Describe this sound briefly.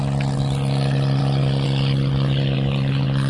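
A steady, even-pitched motor hum that holds one pitch throughout, with wind rushing over the microphone of a moving bicycle.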